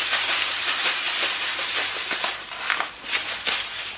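Plastic bags crinkling and rustling in the hands as breadcrumbs are shaken out of their bag into a zip-top bag, a steady irregular crackle.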